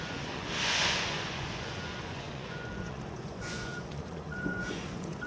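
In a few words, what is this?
reversing alarm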